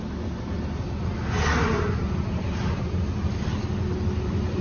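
Truck engine and road noise heard inside the cab while driving, a steady low rumble, with a rushing whoosh swelling up about one and a half seconds in and fainter ones after.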